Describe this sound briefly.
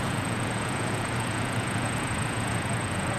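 Steady rushing outdoor background noise with a low hum underneath and a faint, thin high whine; no distinct events stand out.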